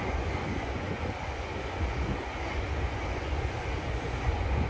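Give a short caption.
Passenger train passing on the main line below.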